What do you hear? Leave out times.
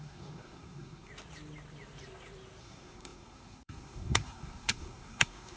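A stone mortar and pestle pounding sliced lemongrass, galangal and garlic for a curry paste.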